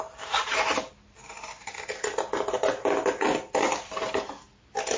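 Scissors cutting through thin cereal-box cardboard: runs of crisp snips in short bursts, broken by two brief pauses.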